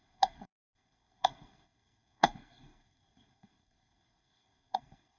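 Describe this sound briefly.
Five short, sharp computer mouse clicks.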